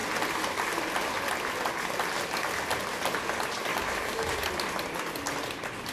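Audience applauding, a dense patter of hand claps that fades out near the end.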